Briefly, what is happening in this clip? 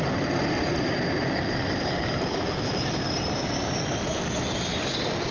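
Panavia Tornado RB199 jet engines at full power on departure, a loud steady roar.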